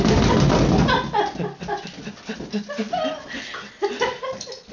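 Long-haired dachshund barking harshly and excitedly while playing with balloons, loudest in the first second.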